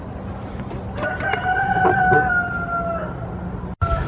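A farm animal's single drawn-out call of about two seconds, starting with a few short onsets and then holding one note that sags slightly in pitch toward the end.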